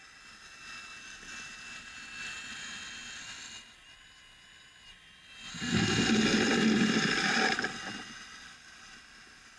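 Radio-controlled model wheel loader working: a whine of electric motors and gears for a few seconds, then a louder rush of noise lasting about two seconds, starting about five and a half seconds in, as the bucket works at the dirt.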